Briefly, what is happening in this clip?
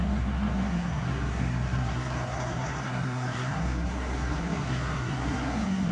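Tandem-drum asphalt road roller's engine running steadily while it compacts fresh asphalt, a constant low machine hum.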